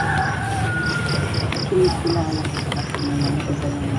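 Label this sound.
rooster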